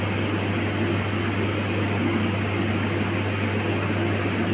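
Steady hum with an even hiss from running machinery such as a ventilation fan, unchanging throughout.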